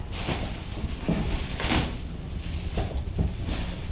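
Plastic packaging rustling and crinkling in several short rustles, the loudest about two seconds in, as the plasma cutter's ground clamp and cable are unwrapped.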